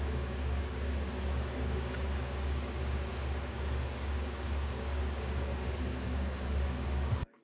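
Steady low electrical-type hum with an even hiss, unchanging, which cuts out abruptly about seven and a half seconds in.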